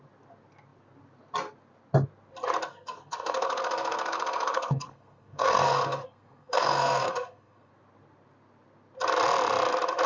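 Two-Lion industrial four-thread overlock (serger) machine stitching fabric at high speed in bursts. A couple of sharp clicks come about one and a half seconds in, then the machine runs for about a second and a half, gives two shorter bursts, pauses, and starts running again about a second before the end.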